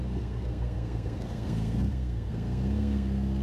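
MGA's four-cylinder engine running on a mountain climb. Its note turns uneven and lower for about two seconds, then comes back steady at higher revs about two and a half seconds in, as when a gear is changed and the throttle opened again.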